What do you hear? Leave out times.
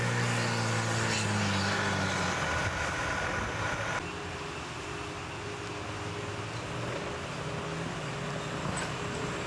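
Mitsubishi Pajero off-roader's engine revving hard under load on a steep dirt climb.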